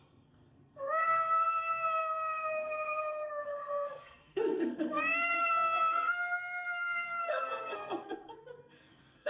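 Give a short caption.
A cat yowling.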